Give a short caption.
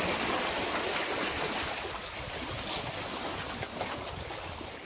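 Waves washing against the rocks of a seawall, with wind buffeting the microphone in uneven gusts.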